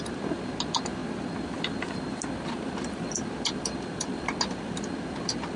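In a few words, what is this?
screwdriver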